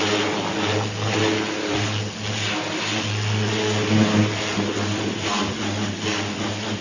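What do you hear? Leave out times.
Pressure washer running steadily, its high-pressure water jet hissing as it blasts softened paint off bare steel car body panels, over the hum of the washer's motor and pump.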